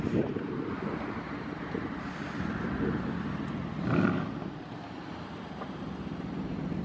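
Aston Martin Vantage's twin-turbo V8 running at low speed as the car rolls up, a steady low hum with a brief louder swell a little over three and a half seconds in, and wind on the microphone.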